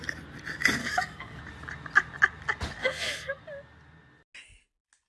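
A cat holding a toy in its mouth gives a few short meows, one with a sliding pitch about three seconds in, over breathy bursts of laughter. The sounds stop about four seconds in.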